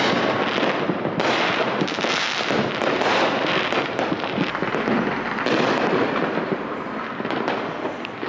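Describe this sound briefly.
Fireworks going off: a dense, continuous run of bangs and crackles with no break.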